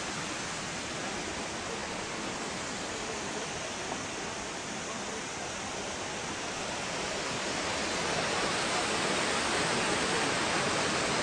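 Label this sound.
river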